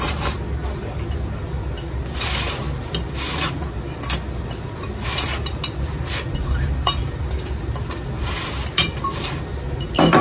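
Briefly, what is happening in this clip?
Spaghetti being slurped and chewed, with a metal fork scraping and clinking against a ceramic bowl in short repeated bursts.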